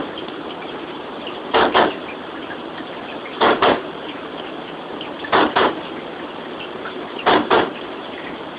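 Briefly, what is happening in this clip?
Wall-mounted air conditioner's automatic filter-cleaning mechanism.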